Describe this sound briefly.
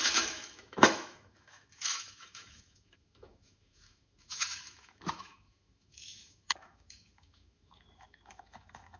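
Separate close-up handling noises around a glass dish of slime toppings: taps, clicks and crinkly rustles, with quiet gaps between them.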